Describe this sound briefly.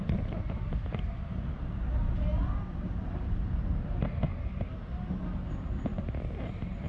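Escalator ride: a steady low rumble with scattered clicks and knocks.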